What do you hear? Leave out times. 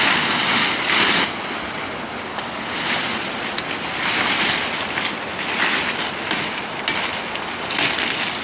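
Leafy fodder branches rustling and swishing in swells as they are pulled down and gathered.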